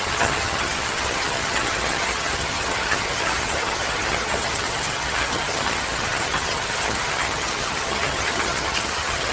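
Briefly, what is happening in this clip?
Steady rain falling on water, an even hiss of many drops.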